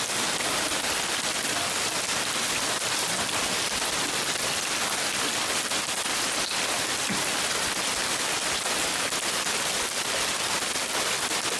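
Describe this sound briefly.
Rain falling steadily on a wet cobbled square, an even hiss.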